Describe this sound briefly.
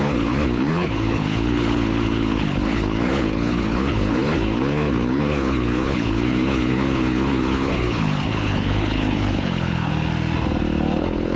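Yamaha YZ250F dirt bike's four-stroke single-cylinder engine running close up under the rider, revving up and falling back again and again as he rides.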